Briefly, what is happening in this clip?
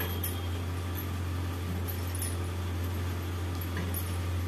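Bangles clinking lightly several times as hands roll dough balls between the palms, over a steady low hum.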